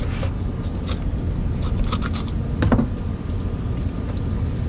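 A knife cutting around a yellowtail snapper's gills, then hands working the gills loose: scattered short crunches and clicks, the loudest about three seconds in, over a steady low rumble.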